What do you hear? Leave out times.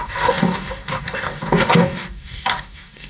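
Split firewood logs being loaded into a small steel wood stove's firebox: wood scraping and knocking against the stove and the other logs.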